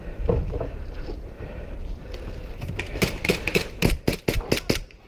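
Airsoft pistol firing a rapid string of about ten sharp shots over two seconds, loudest in the second half.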